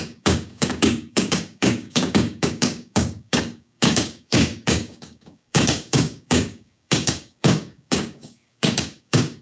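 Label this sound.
tap shoes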